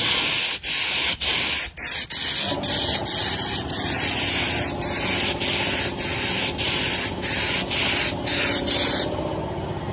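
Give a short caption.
Gravity-feed paint spray gun hissing as compressed air sprays paint, in repeated passes broken by many brief dips where the trigger is eased off.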